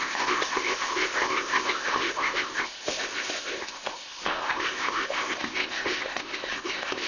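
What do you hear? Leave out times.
Pork ribs sizzling loudly in a metal wok as dark sauce is poured into the hot fat.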